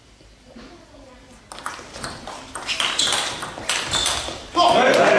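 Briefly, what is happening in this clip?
Spectators in a sports hall clapping and cheering in three bursts between table tennis points, with one loud shout in the long middle burst. In the quieter gaps, the table tennis ball clicks sharply off bats and table.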